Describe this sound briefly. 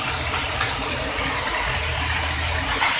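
Potato slices deep-frying in hot oil in a kadhai: a steady sizzle, with a few light clicks of a metal spatula and wire skimmer against the pan.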